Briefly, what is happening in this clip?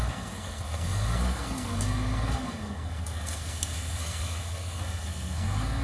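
Komatsu D53A crawler bulldozer's diesel engine revving in short pulses.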